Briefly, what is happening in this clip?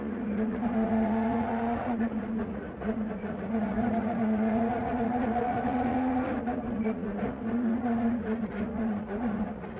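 Peugeot 106 F2/13 rally car's four-cylinder engine heard from inside the cockpit, driven hard: its pitch climbs through each gear, steps down at the gear changes and drops when the driver lifts off, over and over.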